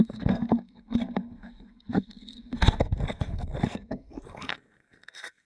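Handling noise on an action camera: fingers rub, scrape and knock on the housing in an irregular run of scratches and clicks that stops about four seconds in, with a couple of last clicks just before the end.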